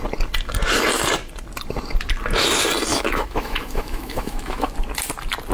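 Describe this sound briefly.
Close-miked crackling and snapping of langoustine shells being pulled apart by hand, mixed with chewing.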